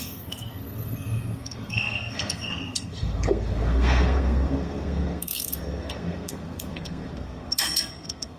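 Sharp metallic clicks and knocks from a bare Toyota 2AZ-FE four-cylinder engine block, as a connecting rod and piston are worked loose to push the piston out the bottom of its bore. There is a short squeak about two seconds in and a low rumble from about three to five seconds in.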